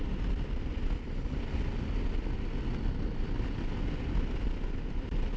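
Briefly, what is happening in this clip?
A 2017 KTM 1090 R's V-twin engine accelerating away.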